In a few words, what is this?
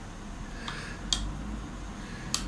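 timer relay dial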